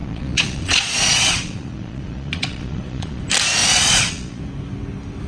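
Compact cordless power tool spinning out the timing-cover bolts on a V8 engine block. Two short runs, each under a second, with the motor whine rising as it spins up, and a few light clicks of the socket and bolts between them.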